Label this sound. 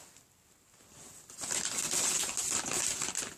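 clothing rustle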